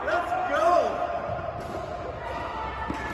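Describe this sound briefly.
Pickleball paddles striking a hard plastic ball.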